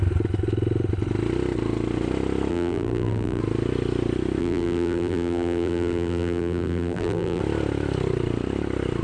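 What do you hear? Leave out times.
Motorcycle engine running at a steady, low speed while riding slowly over a rocky dirt trail, with clatter from the bike jolting over the stones.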